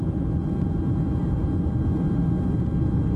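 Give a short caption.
Steady cabin noise inside a Boeing 747SP airliner in flight with its flaps extended: a low rumble of jet engines and airflow, with a faint steady whine above it.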